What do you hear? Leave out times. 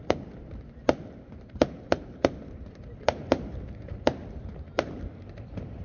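Fireworks display: a string of about fourteen sharp bangs from exploding shells, going off irregularly, some in quick pairs and threes.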